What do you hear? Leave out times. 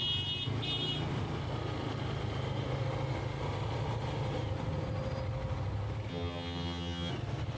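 Motorcycle engine running steadily while riding.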